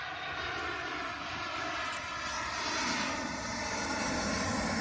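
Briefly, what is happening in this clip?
Large jet transport aircraft passing low overhead. Its engine noise grows steadily louder, with several whining tones that slowly drop in pitch.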